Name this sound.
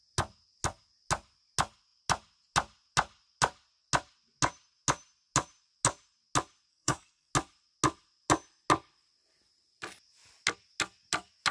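chopping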